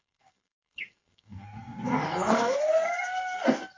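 A cow mooing: one long call of about two seconds that rises in pitch, then breaks off. A short bird chirp comes just before it.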